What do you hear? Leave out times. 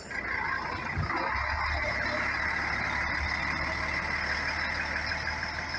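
Intercity coach's diesel engine running as the coach pulls away.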